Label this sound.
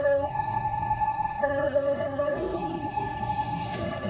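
level crossing alarm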